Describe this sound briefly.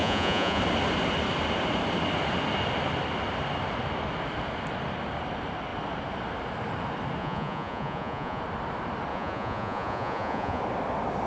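Boeing 747-400's four Rolls-Royce RB211 turbofans on landing approach, passing low overhead.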